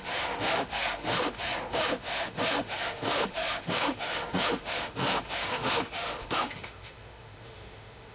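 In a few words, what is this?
handsaw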